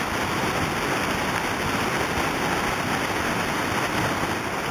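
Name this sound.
river rapids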